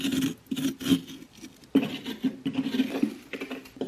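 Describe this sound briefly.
A spoon scraping out the inside of a fresh pumpkin, with repeated irregular rasping strokes as the stringy pulp and seeds are scooped from the walls.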